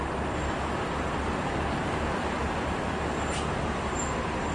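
Loud, steady outdoor background rumble and hiss with no speech, and a faint click a little after halfway.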